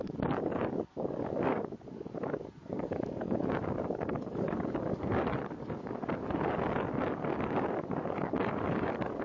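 Wind buffeting the microphone of a camera riding along on a moving bicycle: a loud, uneven rush that dips out briefly about a second in.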